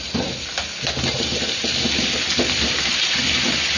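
Raw potato cubes dropping into hot olive oil in a frying pan: sizzling that builds over the first couple of seconds as more cubes land, then holds steady. A few sharp knocks sound near the start.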